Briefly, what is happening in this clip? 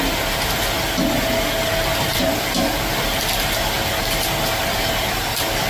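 Knife slicing through a red cabbage held in the hand, giving many short, irregular crisp cuts over a steady background hum.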